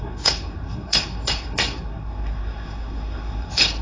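Sharp clicks and clinks of hand tools being handled: one about half a second in, three in quick succession a second or so in, and a last one near the end.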